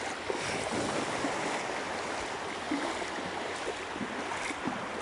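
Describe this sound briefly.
Small waves lapping and washing over the sand in the shallows at the sea's edge, with a few brief splashes of bare feet wading through the water.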